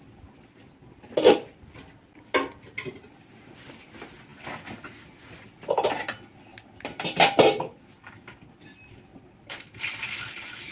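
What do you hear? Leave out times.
Pots, pans and kitchen utensils clattering: a series of separate clanks and knocks.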